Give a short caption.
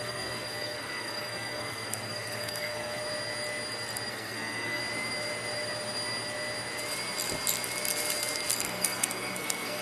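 Shark Navigator upright vacuum running steadily with a high whine, its brushroll on rug and carpet.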